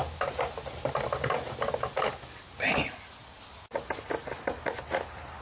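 Screwdriver turning screws into the plastic fuse box and air-filter housing in a car's engine bay: a quick, uneven run of light clicks and ticks, with one louder brief noise about two and a half seconds in.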